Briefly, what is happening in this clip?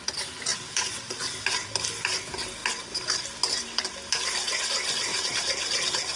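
Steel ladle stirring and scraping a thick frying masala with peas in a metal kadai: steady sizzling with frequent quick clicks and scrapes of metal on metal.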